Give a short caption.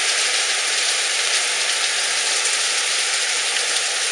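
Heavy rain falling steadily, an even hiss with a few sharper drop ticks.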